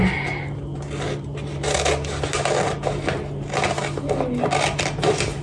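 Scissors cutting through gift-wrapping paper: a run of short, irregular snips and paper rustles.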